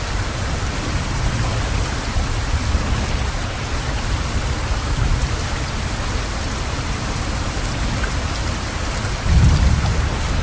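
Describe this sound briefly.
Steady rain hissing.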